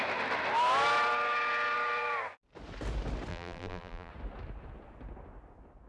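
Subway train horn sounding for about two and a half seconds over the train's running noise, its pitch rising at the start and sagging slightly before it cuts off. Then a deep thunder rumble with rain hiss.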